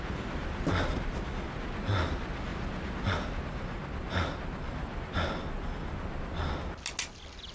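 A man breathing heavily, one breath about every second. Near the end come two sharp clicks in quick succession.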